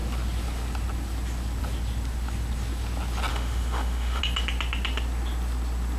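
Burmese cat giving a quick chattering trill, a rapid run of about ten clicky pulses lasting under a second, about four seconds in, with a few fainter short sounds before it, over a steady low hum.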